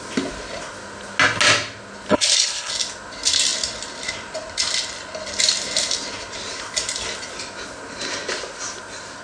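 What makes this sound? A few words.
coffee grinder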